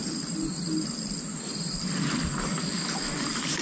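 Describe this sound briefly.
Steady high-pitched buzzing of swamp insects.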